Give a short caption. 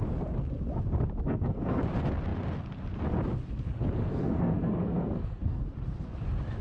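Wind buffeting the microphone of an action camera on a mountain bike rolling along a paved road, a loud rumbling rush that swells and dips unevenly.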